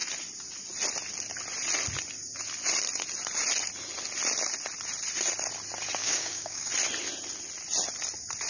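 Footsteps crunching over dry leaf litter, sticks and grass, about one step a second, with crackling and rustling as the walker pushes through the bush.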